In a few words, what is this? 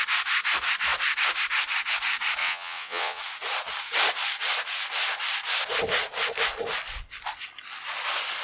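paper towel wiping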